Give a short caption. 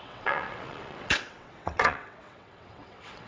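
Cutting pliers snipping the protruding edges off small metal wafers of a Mercedes door lock cylinder.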